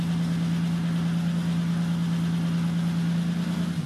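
BMW E30 325i's straight-six engine idling at a steady speed, a constant even hum that fades out near the end.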